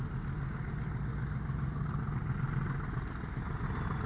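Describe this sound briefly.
Two British Rail class 50 diesel locomotives, each with an English Electric 16-cylinder engine, working a passenger train up a bank.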